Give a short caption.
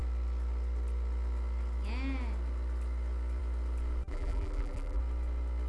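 Nescafé Dolce Gusto Mini Me capsule coffee machine's pump running with a loud, steady buzzing hum while it brews coffee into a mug.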